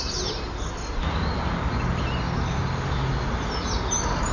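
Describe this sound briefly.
Small birds singing and chirping in short high phrases, in two spells, over a steady low outdoor background noise.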